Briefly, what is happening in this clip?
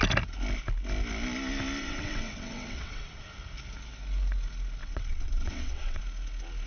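KTM dirt bike engine heard from on board, its revs rising and falling as it is ridden along a rough wooded trail, with a heavy low rumble and frequent sharp knocks and rattles as the bike hits bumps and brush.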